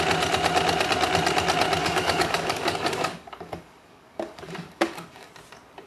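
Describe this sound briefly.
Usha Janome Dream Stitch electric sewing machine stitching a seam.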